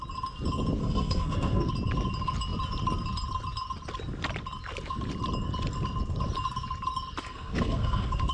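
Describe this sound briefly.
Bells on a grazing flock of sheep ringing steadily and blending together, over a low rumbling noise and scattered clicks.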